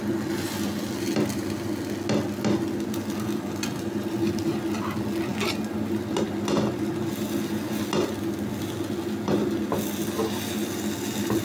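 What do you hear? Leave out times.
Metal spatula scraping and tapping against a nonstick frying pan as an egg-and-banana omelette sizzles, over a steady low hum.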